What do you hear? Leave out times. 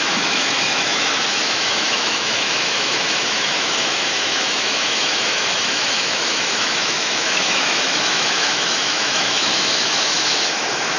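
Automatic bottling and capping line running.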